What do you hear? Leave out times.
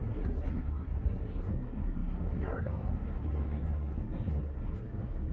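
Car tyres rolling over the open steel grating deck of a truss bridge, a steady low drone heard from inside the car cabin, with a few light clicks.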